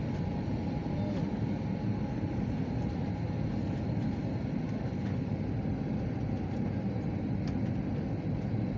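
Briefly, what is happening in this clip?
Steady roar of an airliner cabin on its descent to land: engine and airflow noise, heavy in the low end, with a faint steady hum above it.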